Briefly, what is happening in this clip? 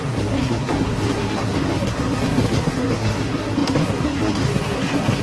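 Passenger train coaches running at speed: a steady rumble and clatter of wheels on the rails with a low hum.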